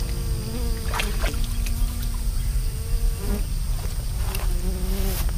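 Flying insect buzzing close by, a wavering hum that comes and goes several times, over a low rumble with a few faint clicks.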